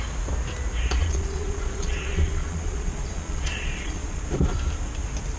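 Small metal and plastic parts of a hand-assembled rig being handled on a desk: faint scrapes and light clicks, with a sharper click about four and a half seconds in.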